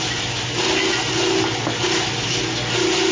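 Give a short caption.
TAKYO TK3000 electric feed chopper running with a steady motor hum, its slicing and chopping blades shredding green plant stalks in irregular loud surges as they are fed into the hopper.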